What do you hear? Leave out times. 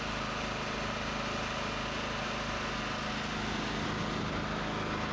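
Diesel engine of a heavy-haul modular trailer transport running steadily.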